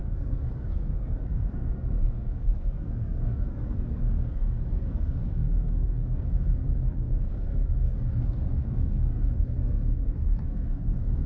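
Steady low rumble of a car driving at town speed, heard from inside the cabin: road and engine noise.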